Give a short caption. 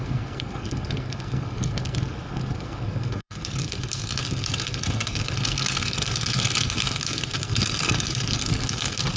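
Wood fire burning in an open fireplace, crackling and popping with frequent sharp snaps over a low steady hum.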